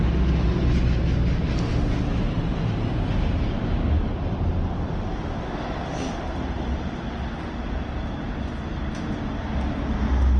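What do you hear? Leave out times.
Steady street traffic noise: a continuous low rumble of vehicles on the adjacent road, rising and falling as they pass.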